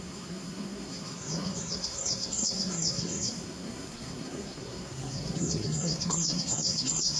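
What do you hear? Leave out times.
A bird singing.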